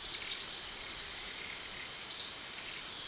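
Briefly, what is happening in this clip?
Steady high-pitched insect drone.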